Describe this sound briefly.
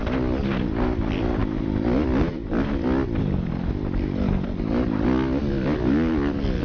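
Dirt bike engine being ridden, revving up and down constantly.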